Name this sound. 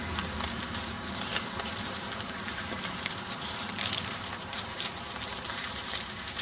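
leaf rustling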